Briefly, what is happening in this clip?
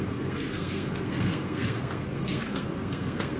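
Steady low room hum with scattered short clicks and rustles.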